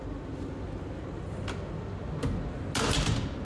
A heavy-duty studio door opening and closing from a loud, ambient hallway.